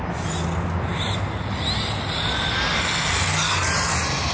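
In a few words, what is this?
RC car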